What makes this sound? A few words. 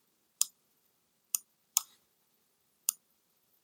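computer mouse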